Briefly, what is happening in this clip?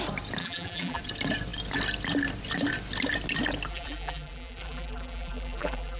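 Port wine glugging and gurgling in a glass bottle as it is drunk straight from the neck.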